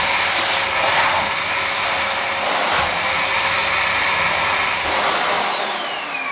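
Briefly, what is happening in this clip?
Vacuum cleaner running steadily with its motor whine.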